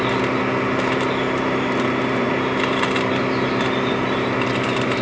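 Wendsim chick incubator running with its egg turner rotating: a steady, faint electric hum of several even tones.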